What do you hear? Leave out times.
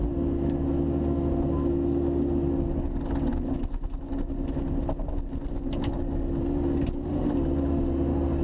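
Bobcat E50 mini excavator's diesel engine running steadily under hydraulic load, heard from the operator's seat, as the ripper tooth works through stumps and roots. A few sharp knocks stand out over the engine now and then.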